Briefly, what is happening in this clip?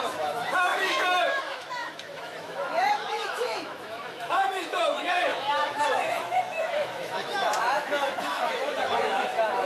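Several people talking and calling out over one another close to the microphone: crowd chatter with no single clear voice.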